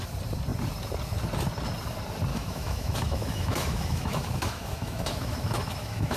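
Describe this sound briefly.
Rumble and rattle of a bobsled-style coaster cart running down its steel-tube track, with scattered clicks and knocks.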